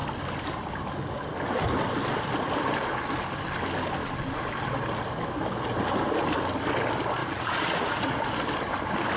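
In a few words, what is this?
sea waves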